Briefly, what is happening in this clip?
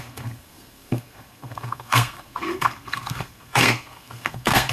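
Plastic snap-fit clips of an Asus F550Z laptop's keyboard top case clicking loose as a plastic pry tool is worked around its edge: a string of sharp, irregular clicks.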